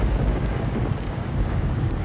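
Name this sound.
thunderstorm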